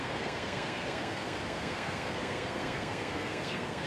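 Steady wash of heavy ocean surf, an even rushing noise with no single wave crash standing out, and a few faint high chirps near the end.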